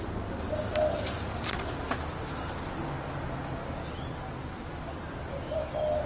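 A dove cooing faintly, two short calls about five seconds apart, with a single sharp knock a little before one and a half seconds in.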